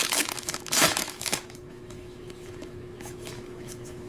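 Foil wrapper of a trading-card pack being torn open and crinkled by hand, loud and crackly for about the first second and a half, then dropping away to faint handling of the cards.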